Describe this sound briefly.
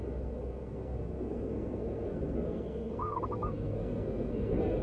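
Zebra dove cooing.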